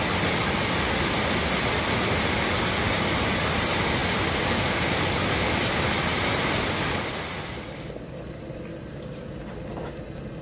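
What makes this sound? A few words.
water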